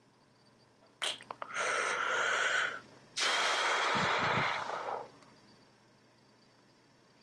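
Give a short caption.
A person's loud breath noise through the nose and mouth, like a sneeze.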